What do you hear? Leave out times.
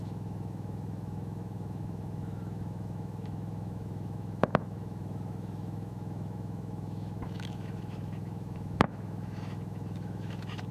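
Steady low machine hum.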